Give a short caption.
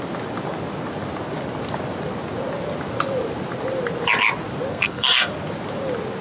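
Greater flamingos calling.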